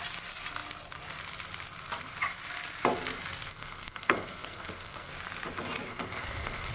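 Fried eggs sizzling and crackling in hot cooking oil in a nonstick frying pan, with two sharp clicks about a second apart partway through.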